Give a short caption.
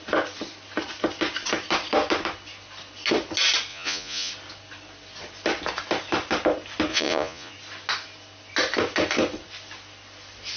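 Kitchen knife cutting through layers of raw, starch-dusted baklava dough in a round metal tray: runs of short, crisp, scratchy cutting strokes, about five runs of several strokes each.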